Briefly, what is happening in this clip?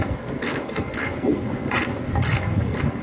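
Hand ratchet wrench clicking in quick, even strokes as a fastener is turned, with louder low knocks and bumps of the tool against the car now and then.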